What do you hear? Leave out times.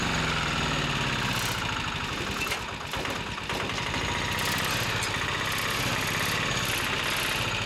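Mahindra Alfa Plus three-wheeler's engine running steadily at idle.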